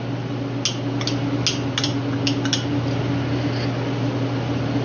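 Worn Cub Cadet clutch plates clicking and clinking as they are handled, with about half a dozen sharp clicks in the first three seconds. A shop heater hums steadily underneath.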